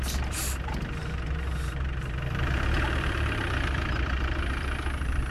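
A vehicle engine running steadily, with a deep, continuous low rumble.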